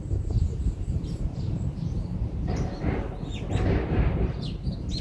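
Small songbirds giving short, high chirps, scattered and thickening over the second half, over a faint low background rumble.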